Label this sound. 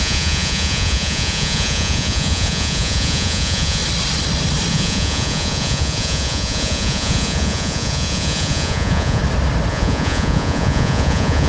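freight train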